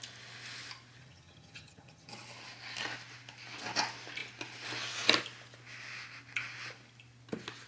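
Close-up eating sounds: chewing and smacking on chicken wings, with rustling and a few sharp clicks and knocks as the cardboard takeout box is handled, over a steady low hum.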